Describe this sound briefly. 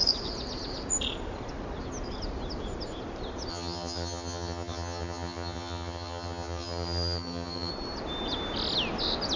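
Birds chirping and singing, short calls and whistles scattered over a steady background hiss.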